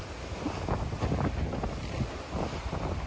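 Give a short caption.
Wind buffeting the microphone and waves rushing and splashing aboard a sailing yacht under way in about 17 knots of wind.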